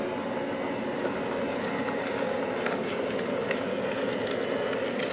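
Qihan Donkey E1 Lite robot vacuum running on carpet: a steady hum from its suction fan and brushes, with a few faint clicks.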